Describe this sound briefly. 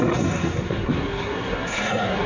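DR1A diesel multiple unit passing at about 45 km/h while still slowly accelerating from a stop.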